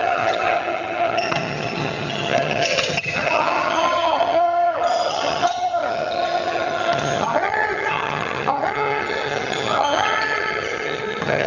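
Basketball practice on a hardwood gym floor: a basketball bouncing, sneakers squeaking in short squeals that come thickest in the second half, and shouted voices.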